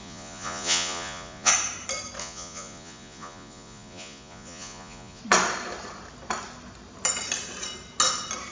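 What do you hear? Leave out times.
Metal spoons clinking and scraping against ceramic plates and bowls: many sharp, irregular clinks as food is served.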